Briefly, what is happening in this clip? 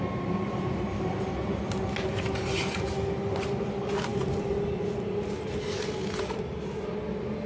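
Stiff paper pages of a project file being turned by hand.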